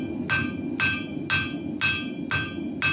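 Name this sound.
hammer on anvil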